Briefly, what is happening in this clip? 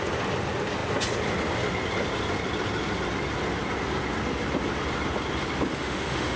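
Two EL-class diesel-electric locomotives running as they pass close by, hauling a rail train, with wheels clacking over the rail.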